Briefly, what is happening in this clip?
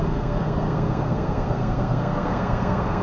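A vehicle driving along, its engine and road noise steady throughout.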